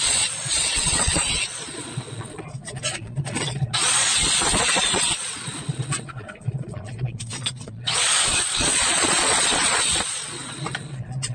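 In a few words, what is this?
angle grinder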